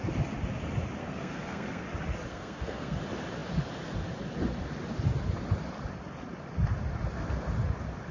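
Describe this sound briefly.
Sea waves washing and splashing against a rocky seawall, with wind gusting on the microphone.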